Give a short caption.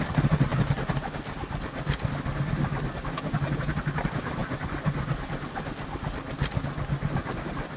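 Aluminium sheet being rolled back and forth through an English wheel to shape a curved body panel: a low rolling rumble that swells and eases with each pass, with light metallic clicks and rattles from the flexing sheet.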